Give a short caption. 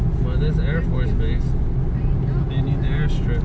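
Steady low drone of a moving car's engine and tyres heard from inside the cabin, with faint snatches of voices over it.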